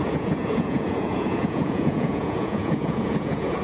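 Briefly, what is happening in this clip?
Rake of ICF passenger coaches passing close by at speed: steady, loud rolling rumble and rattle of steel wheels on the rails.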